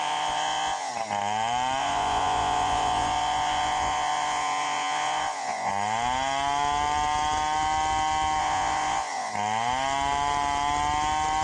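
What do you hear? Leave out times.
Stihl 070 two-stroke chainsaw at full throttle, rip-cutting lengthwise through a teak log.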